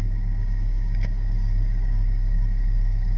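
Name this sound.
hum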